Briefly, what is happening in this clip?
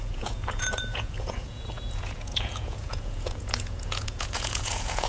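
Close-miked crunching and chewing of a breaded, deep-fried Korean-style corn dog with a cheese filling: many sharp crackles of the crisp crust as it is bitten and chewed.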